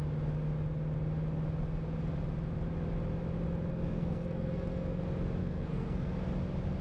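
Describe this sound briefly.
A 2016 Ford Mustang GT's 5.0-litre V8 pulling at full throttle in a high gear, heard from inside the cabin.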